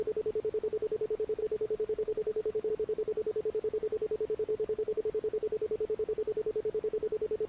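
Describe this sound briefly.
Isochronic tone: a steady 432 Hz pure tone switched on and off in rapid, even pulses, with no other sound.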